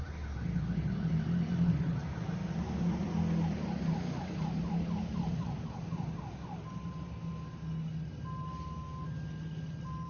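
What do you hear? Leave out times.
A car alarm sounding and cycling through its tone patterns: fast repeated chirps.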